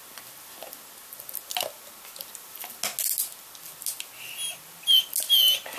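Weimaraner puppy gnawing a chew bone: sharp clicks and crunches of teeth on the bone, loudest in a quick cluster about halfway through. In the last couple of seconds the dog gives several short, high-pitched whining cries as it chews.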